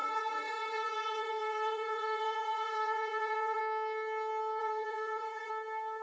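A shofar, a ram's horn, sounding one long, steady blast.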